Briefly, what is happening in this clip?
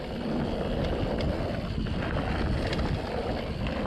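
Mountain bike rolling fast down a dirt forest singletrail: a steady rush of tyre and wind noise with frequent small knocks and rattles from the bike over bumps and roots.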